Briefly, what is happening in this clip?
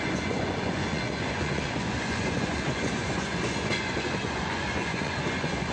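Open-top freight wagons of a long freight train rolling past close by.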